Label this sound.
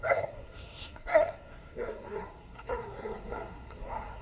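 dog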